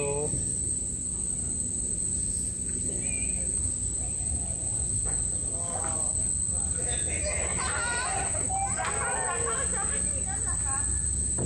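A rooster crowing across the water from about five and a half seconds in, over a low steady hum, with voices in the background.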